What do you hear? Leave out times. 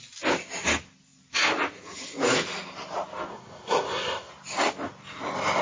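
Handling noises as a cardboard-framed furnace filter is fitted against a plastic box fan and strapped on with a bungee cord.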